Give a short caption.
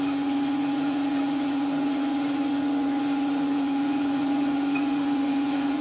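Thomas Super Trad 350 DG semi-automatic metal-cutting band saw running, with a steady hum over a rushing machine noise.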